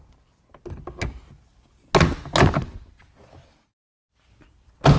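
A Jeep Wrangler factory half door's window upper being set into the door, with a cluster of knocks about two seconds in. Then the half door is shut with one sharp knock about five seconds in.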